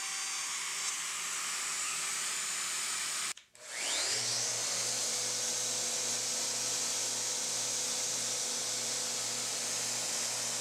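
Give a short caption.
Festool OF1010 plunge router running, cutting a quarter-inch groove in a white maple drawer side.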